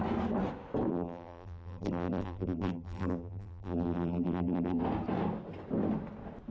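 Metal loading ramps of a low-loader trailer being lifted off and set into position: irregular clanks, knocks and scrapes over a steady low rumble.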